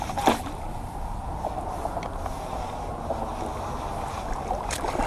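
Water splashing and sloshing as a hooked carp is played in close, with sharper splashes about half a second in and again about four and a half seconds in.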